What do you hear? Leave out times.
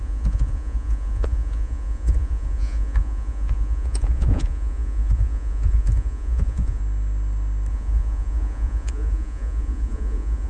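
Computer keyboard typing, irregular key clicks, over a loud steady low electrical mains hum.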